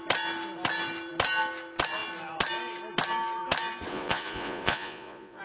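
A rifle fired ten times in quick, even succession, about one shot every half second, each shot answered by the clang and ringing of steel targets.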